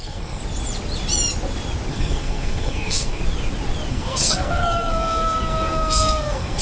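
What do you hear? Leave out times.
Birds chirping and trilling.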